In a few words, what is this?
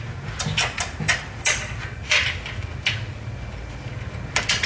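lamp holders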